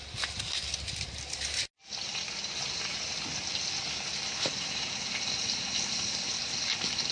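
Wood fire burning in a small brick stove under a covered pot: a steady hiss with scattered sharp crackles, cutting out briefly about one and a half seconds in.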